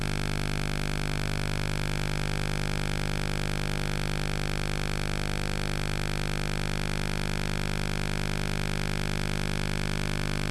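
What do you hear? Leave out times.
Steady electrical hum and hiss with no programme sound: the background noise of a soundless Betamax tape transfer.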